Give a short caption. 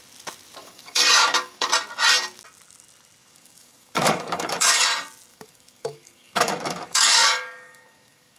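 Mutton omelettes sizzling steadily in oil on a flat iron tawa.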